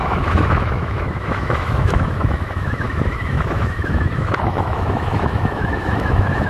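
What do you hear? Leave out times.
A motor vehicle on the move: steady engine and road noise with wind on the microphone, and a high whine that drifts slightly up and down.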